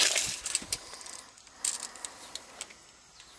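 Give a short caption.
Handling noise from a steel tape measure being pulled out and held against condenser coils.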